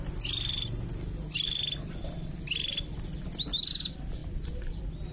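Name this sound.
canary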